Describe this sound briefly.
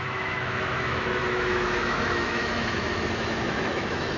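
A Class 66 diesel locomotive hauling a container freight train past.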